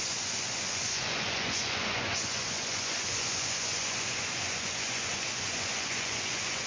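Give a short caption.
Steady rushing of a small waterfall cascading over rocks into a river pool.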